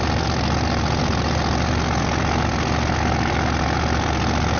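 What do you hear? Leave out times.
Drag-racing Chevrolet Nova's engine idling loudly and steadily on the starting line.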